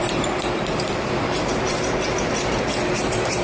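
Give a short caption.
Grooming scissors snipping a Yorkshire terrier's facial and head hair.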